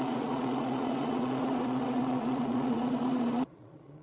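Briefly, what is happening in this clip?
Electric mixer grinder with a stainless-steel jar blending milk, banana, oats and nuts.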